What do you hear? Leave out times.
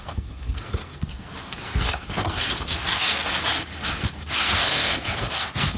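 Clear plastic wrapping crinkling and rustling, and scraping against a cardboard box, as a wrapped toy is pulled out of the box.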